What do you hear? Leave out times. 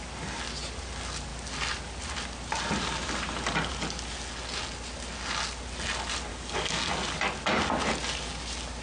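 Wooden spoon mashing soft, freshly pressure-cooked rice in a pressure cooker: irregular squishing strokes.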